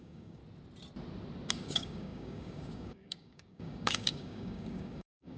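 A few sharp metallic clicks as turbocharger fittings and the removed exhaust-side adapter are handled: two about one and a half seconds in and two more about three and a half seconds in, over a low steady hum. The hum drops out briefly twice.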